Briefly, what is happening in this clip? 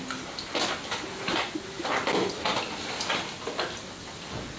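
Hands kneading and sliding over oiled skin on the neck and shoulder, making irregular soft wet clicks and smacks.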